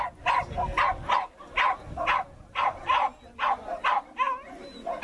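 A dog barking over and over in a quick, steady run, about two or three barks a second, with a short pause near the end.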